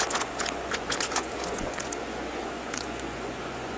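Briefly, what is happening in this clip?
Shark DuoClean upright vacuum running on a hard floor.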